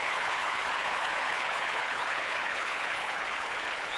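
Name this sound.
applause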